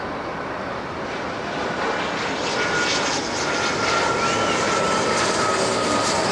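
Dassault Falcon 2000LX business jet on final approach, its twin Pratt & Whitney Canada PW308C turbofans growing louder from about two seconds in as it nears, with a thin engine whine slowly falling in pitch.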